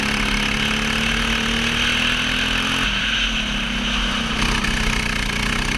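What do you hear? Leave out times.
Racing kart engine at race pace, heard from on board. Its pitch climbs steadily as it pulls down the straights and drops each time the driver lifts off for a corner.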